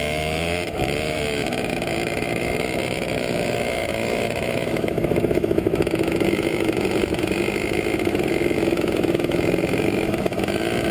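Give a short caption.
ČZ 250cc two-stroke motocross motorcycle running hard at high revs while towing a skier over snow.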